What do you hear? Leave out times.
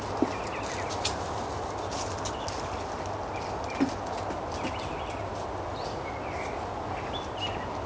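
Steady low hum of honeybees around an open wooden hive.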